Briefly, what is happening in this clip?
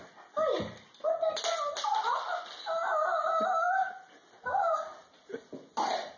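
A voice making short, gliding, wordless sounds, some sliding sharply down in pitch.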